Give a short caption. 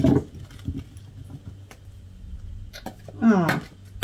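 Tarot cards being handled on a table: a few scattered sharp taps and clicks as cards are picked up and set down.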